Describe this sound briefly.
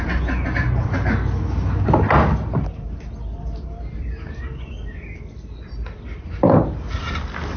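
Food-preparation handling sounds: light taps and rustles as spices are added from small wooden bowls.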